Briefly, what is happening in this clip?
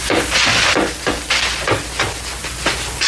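A long knife sawing back and forth through a crusty round loaf of bread on a wooden board, a string of irregular short strokes.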